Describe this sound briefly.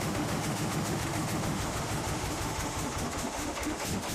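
Lanz Bulldog's single-cylinder two-stroke hot-bulb engine running on its first start after 40 years, a loud, steady, rapid stream of sharp exhaust pops.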